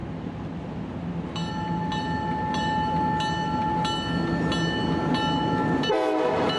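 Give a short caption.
Approaching ALCO C420 diesel locomotives, their engines growing louder as they near.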